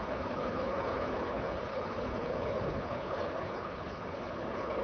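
Antonov An-124-100M's four Progress D-18T turbofans running at low power as the freighter taxis: a steady jet rumble with a thin whine on top.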